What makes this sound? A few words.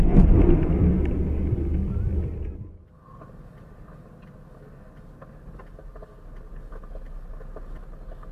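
truck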